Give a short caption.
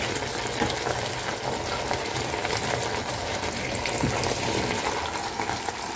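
Spinach and sardines in tomato broth simmering in a pan, with a wooden spatula stirring and knocking against the pan a few times.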